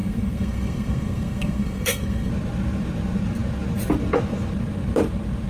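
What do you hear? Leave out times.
Stainless steel mixing bowl clinking as it is handled with a spoon and hand.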